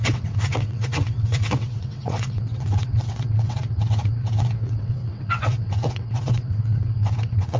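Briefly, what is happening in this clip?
Knife slicing raw beef thin on a cutting board.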